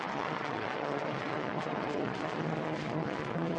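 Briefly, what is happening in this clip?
Saab JAS 39C Gripen's single Volvo Aero RM12 turbofan running hard as the jet flies its display close overhead.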